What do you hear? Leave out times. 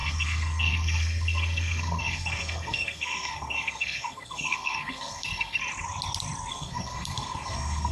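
Small birds chirping and calling.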